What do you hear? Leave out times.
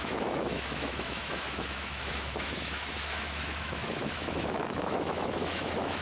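Freight train of coal hopper cars rolling past, with a steady low rumble and the clicking of wheels over the rails.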